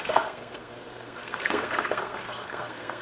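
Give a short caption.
Water poured from a jug through a plastic funnel into a plastic spray bottle: faint trickling and dripping with a few small splashes.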